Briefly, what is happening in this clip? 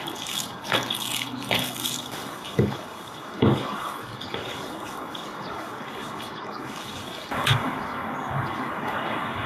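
Minced pike cutlet mixture being mixed in a plastic bowl: irregular wet squelches and slaps, a few of them much louder.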